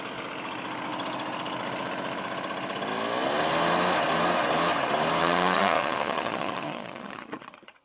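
Stihl BR 350 backpack leaf blower's two-stroke engine running, revved up on the throttle in three surges from about three seconds in, then dying away near the end.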